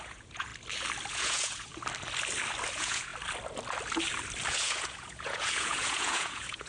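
Bare feet splashing and kicking through shallow water over grass, a repeated splash with each step, about one to two a second.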